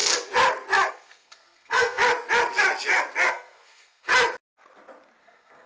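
A dog barking loudly and repeatedly: about three barks, a short pause, a quick run of about six barks, then one last bark, after which the barking stops.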